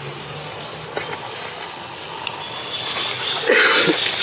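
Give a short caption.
Insects droning steadily at a high pitch outdoors.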